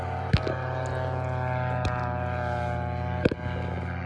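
Paramotor engine idling steadily, with two sharp clicks, one about half a second in and one near the end.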